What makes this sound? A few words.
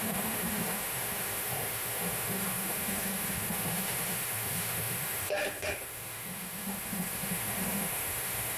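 running water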